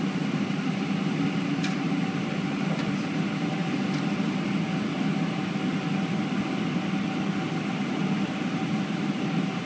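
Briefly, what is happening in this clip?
Steady cabin hum inside a Boeing 777-200 with its engines running at idle and the air conditioning blowing, a faint steady tone over the low hum.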